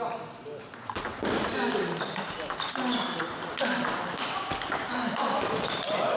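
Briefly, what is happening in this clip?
Table tennis rally.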